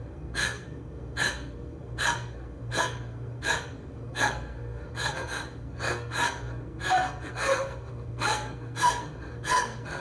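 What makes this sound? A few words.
gasping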